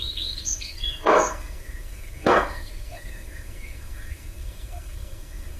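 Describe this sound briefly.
Birds chirping in short repeated trills over a low steady hum.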